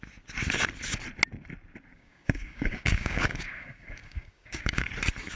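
Rough rumbling and crackling noise on the handheld camera's microphone, coming in three bursts of a second or so each.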